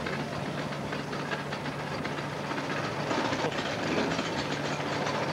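Simplex narrow-gauge locomotive's 40-horsepower engine running steadily as the loco rolls along the track, with a rapid rattling clatter, growing a little louder about two and a half seconds in as it draws near. The engine sounds healthy.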